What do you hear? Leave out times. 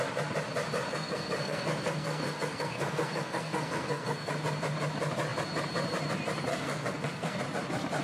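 1877 Rogers K88 'Washington' steam locomotive working past with a rapid, even beat of exhaust chuffs and its wheels clattering on the rails.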